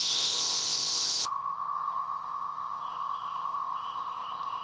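A loud, high-pitched hissing cicada buzz that cuts off abruptly about a second in. It is replaced by the chorus of Magicicada septemdecim, the common 17-year periodical cicada: a steady drone with faint falling wails over it, said to sound a bit like a wailing alien spaceship.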